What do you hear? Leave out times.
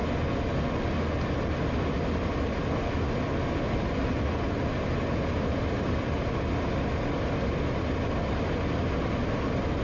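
Steady rush of airflow and engine noise inside the cockpit of a HondaJet on final approach, even and unchanging.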